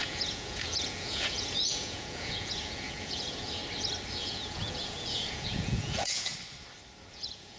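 A golf club striking a ball off the tee: one sharp crack about five and a half seconds in, with a low whoosh building just before it. Birds chirp throughout.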